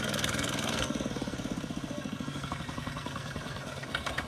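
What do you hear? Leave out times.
Single-cylinder diesel engines of two-wheel walking tractors running steadily while hauling loaded trailers, the chugging changing abruptly a few times.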